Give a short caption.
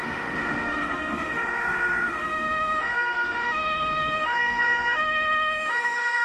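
Emergency vehicles on a run: truck engine and road noise.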